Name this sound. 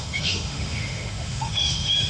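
animal calls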